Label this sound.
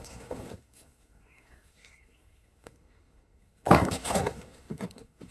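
plastic bag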